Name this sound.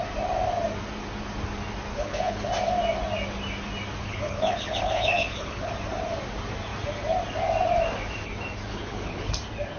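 dove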